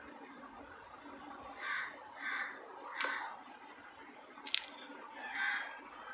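A few short, harsh bird calls in the background, spaced about half a second to two seconds apart, with a single sharp click about four and a half seconds in.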